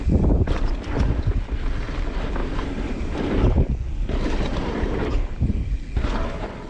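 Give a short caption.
Mountain bike descending a dirt trail at speed: steady wind buffeting the microphone over the rush of knobby tyres on dirt, with frequent knocks and rattles from the bike as it hits roots and bumps.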